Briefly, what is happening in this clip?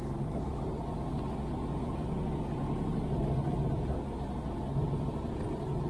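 A fishing boat's motor running steadily as the boat moves across open water, heard as a low, even rumble.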